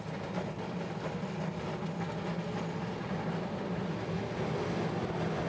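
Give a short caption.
Muni K-type streetcar 178 running on rails.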